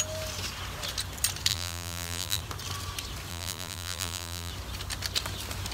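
Hand stirrup hoe scraping and chopping into dry garden soil: a faint, irregular run of light scrapes and ticks over a steady low hum.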